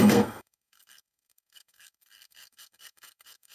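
Pro Sew sewing machine stitching a seam at speed, its motor holding one steady pitch, then stopping suddenly about half a second in. After that only faint, quick, even ticks remain.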